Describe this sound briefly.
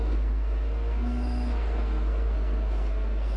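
Tractor engine running steadily, heard from inside the cab, its tone wavering slightly as the load changes.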